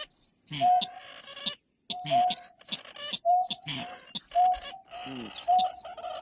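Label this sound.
bird calls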